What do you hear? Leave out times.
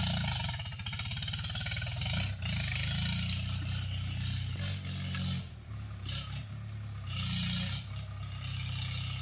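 Swaraj 843 XM tractor's three-cylinder diesel engine running steadily under load while pulling a disc harrow through soil.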